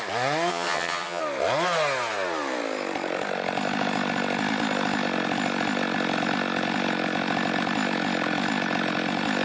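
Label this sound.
chainsaw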